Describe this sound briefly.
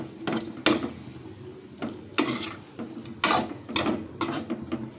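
Steel spoon clinking and scraping against the inside of an aluminium pot while stirring sliced radish, in irregular clusters of sharp knocks.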